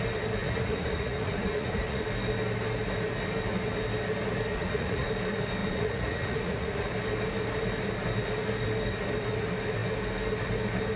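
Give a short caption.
MiG-15 jet fighter's turbojet heard from inside the cockpit, running with a steady whine.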